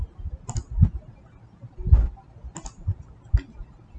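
Computer mouse clicking about ten times at irregular intervals; some clicks come with a dull low thump.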